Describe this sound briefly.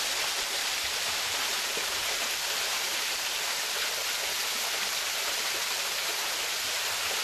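Waterfall pouring down a rock face and splashing into a rocky pool: a steady, unbroken rush of water.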